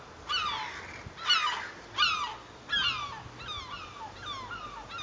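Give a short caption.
A flock of birds calling: many short, overlapping calls, each dropping in pitch, repeating irregularly.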